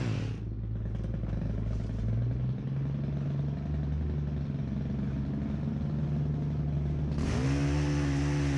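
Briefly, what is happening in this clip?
A battery-powered pole saw spins up and cuts into branches overhead, in four bursts that rise and fall in pitch.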